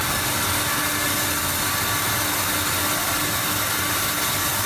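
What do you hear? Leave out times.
Steady drone and hiss of machinery running on a foam mattress production floor, with a few faint steady hum tones in it and no sudden knocks or changes.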